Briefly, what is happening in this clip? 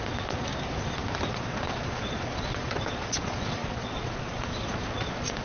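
Outdoor ambience: a steady high-pitched hum with sharp ticks and pops scattered irregularly through it.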